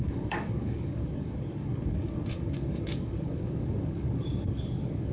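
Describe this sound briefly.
Light taps and small sharp clicks as chopped vegetables and curry leaves are dropped by hand into a stainless steel mixer jar.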